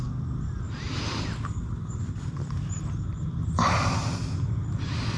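Three short, heavy breaths, snorted out through a person's nose close to the microphone, about a second in, near four seconds and near the end, over a low steady hum.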